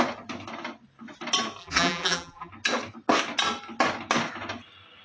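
Perforated metal spoon scraping and knocking against the sides and bottom of a metal pot while stirring grated coconut in jaggery syrup: about ten quick, irregular strokes. They stop near the end, leaving a faint steady hiss.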